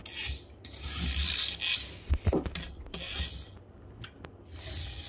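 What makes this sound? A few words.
toy car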